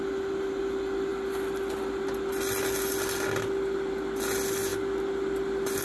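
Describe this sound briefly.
Electric arc welding on steel.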